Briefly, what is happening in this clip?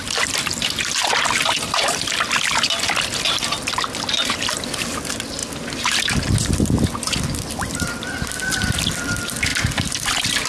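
Water sloshing, splashing and trickling in a metal basin as hands scrub and rinse a raw pig's head, in irregular strokes.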